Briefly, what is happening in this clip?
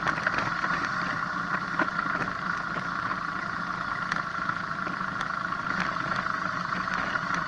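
BMW R1200GS boxer-twin engine running steadily while the bike rolls down a loose gravel track, with tyres crunching over rock and scattered knocks and rattles as it jolts.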